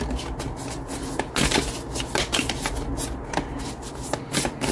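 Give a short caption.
A tarot deck being shuffled by hand over hand, the cards flicking and slapping against each other in quick, irregular strokes.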